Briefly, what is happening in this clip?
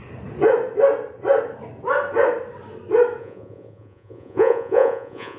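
Dalmatian puppies barking in quick clusters of short barks, repeated over and over through their rough play.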